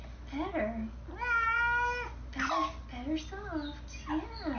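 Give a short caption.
A young kitten meowing repeatedly: a handful of short calls.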